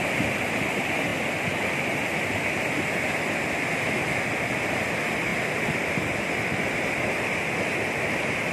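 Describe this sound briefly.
Steady rush of the Neugal river in flood, its silt-laden white water churning over boulders.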